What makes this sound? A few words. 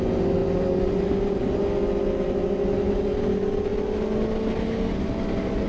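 motorcycle engine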